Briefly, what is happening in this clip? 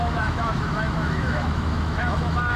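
Diesel engine of a crawler crane running steadily, a low continuous drone with a constant pitch.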